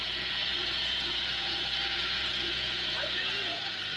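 YTO 604 tractor's four-cylinder diesel engine running steadily under load while pulling a tillage implement through the soil, with an even mechanical hiss over the low engine note.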